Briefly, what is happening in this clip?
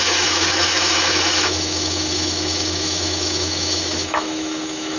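Myford ML7 lathe running with a boring head cutting into an acetal block, a steady hiss of cutting over the motor's hum.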